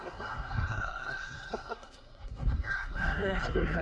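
Several cockerels crowing, their long drawn-out crows overlapping: one about half a second in and another from about three seconds in, with clucking from the flock between them.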